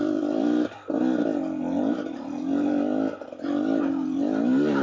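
KTM EXC 250 enduro motorcycle engine running hard off-road, revs rising and falling with the throttle, which is shut off briefly about a second in and again around three and a half seconds in.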